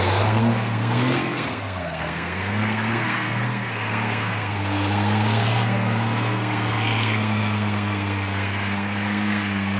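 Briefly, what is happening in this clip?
Heavy semi truck engine running steadily.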